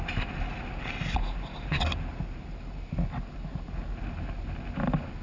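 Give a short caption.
Chairlift ride heard through a helmet camera: a steady low rumble of wind and motion on the microphone.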